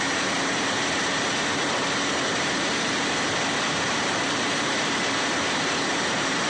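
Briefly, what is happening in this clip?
Bixler 3 foam RC plane's electric motor and pusher propeller running steadily in flight, heard from its onboard camera under heavy wind rush.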